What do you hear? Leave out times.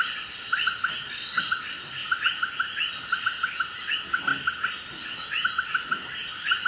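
Tropical rainforest chorus of insects and other calling animals: a dense, steady high-pitched insect drone.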